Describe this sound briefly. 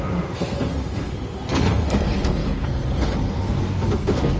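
Front-loader garbage truck's diesel engine running and revving under hydraulic load, with a whine that rises and falls as the arms work.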